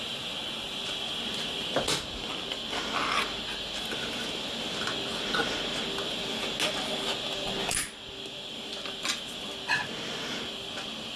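Several sharp clicks and taps from a metal tin with a ring-pull peel-off lid being opened and handled, the loudest about eight seconds in. A faint steady hiss runs underneath.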